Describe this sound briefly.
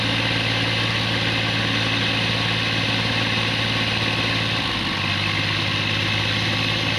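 Farm tractor engine running steadily while pulling a brick-loaded trolley.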